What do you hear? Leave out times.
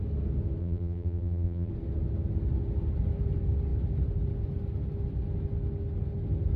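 Steady engine drone and low road rumble heard from inside a vehicle's cab as it drives along a snow-covered road, with a faint hum running under it.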